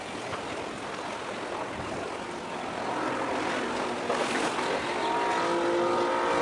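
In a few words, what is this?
engine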